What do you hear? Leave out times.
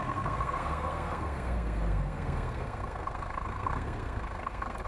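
GAZ-66 truck's engine running while the truck sits stuck in deep mud.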